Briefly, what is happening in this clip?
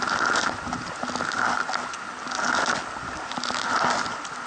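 Kayak paddle strokes at a steady rhythm.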